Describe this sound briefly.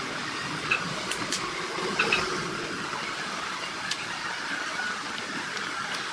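Small wooden tiles clicking and clattering as they are handled, picked from a loose pile and set down on a wooden board: a handful of sharp, irregular clicks over a steady hiss.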